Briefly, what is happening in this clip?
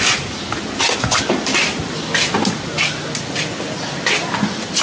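Scattered light clicks and knocks at irregular times.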